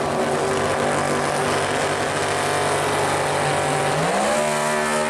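Chevrolet Nova drag car's engine held at high revs during a burnout, the rear tyre spinning. The engine note is steady, then climbs quickly about three and a half seconds in and holds at the higher pitch.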